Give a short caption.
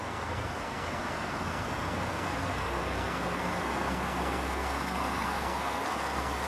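Diesel railcar pulling away from a station platform.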